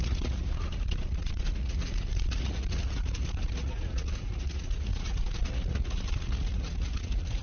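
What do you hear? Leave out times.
Bus driving along a rough road, heard from inside the cabin: a loud, steady rumble of engine and road noise.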